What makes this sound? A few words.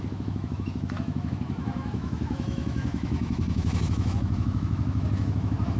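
engine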